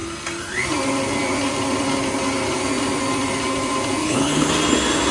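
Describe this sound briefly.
Electric stand mixer beating cake batter of flour, ground almonds, milk and almond essence.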